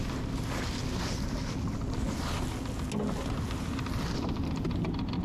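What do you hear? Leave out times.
A motor on a fishing boat humming steadily under wind and water noise.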